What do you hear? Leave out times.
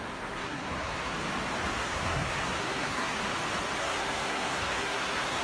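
Creek water running over stones.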